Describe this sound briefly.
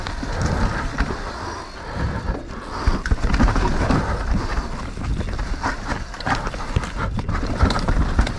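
Mountain bike rolling down a steep dirt trail covered in leaves: tyres crunching over dirt, leaves and rocks, with frequent short clicks and knocks as the bike rattles over the rough ground.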